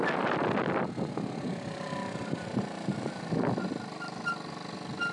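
Wind buffeting the phone's microphone on a moving moped, cutting off suddenly about half a second in, leaving the moped's small engine idling steadily with a few short knocks.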